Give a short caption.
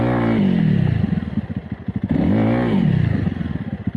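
Honda CRF300L single-cylinder engine pulsing at idle.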